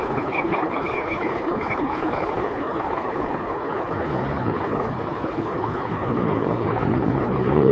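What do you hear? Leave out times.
Steady rushing of water over rocks.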